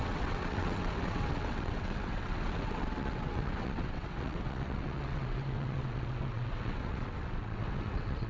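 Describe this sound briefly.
Inline-four engine of a Kawasaki Z900 motorcycle running at highway speed under heavy wind noise on the microphone.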